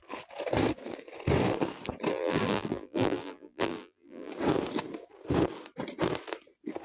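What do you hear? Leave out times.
Crunching and chewing of mouthfuls of packed shaved ice coated in matcha powder: a quick, uneven run of crisp crunches that never lets up.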